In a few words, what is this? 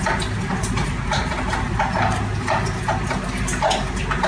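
crochet hook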